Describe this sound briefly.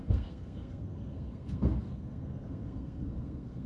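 Tram running on its rails, heard from on board: a steady low rumble with irregular sharp clicks and knocks from the wheels over rail joints and points.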